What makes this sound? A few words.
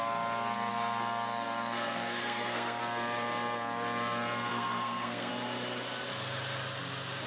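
disc sander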